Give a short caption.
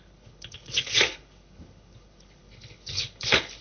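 Kitchen knife slicing through a raw, peeled lotus root and striking a plastic cutting board.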